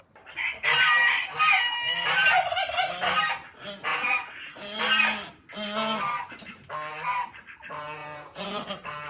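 Domestic geese honking loudly. A run of honks starts about half a second in and continues as separate calls, each lasting about half a second, repeated every second or so.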